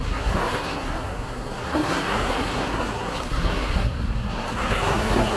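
Small Baltic Sea waves washing onto a sandy beach, surging and easing every second or two, with wind rumbling on the microphone.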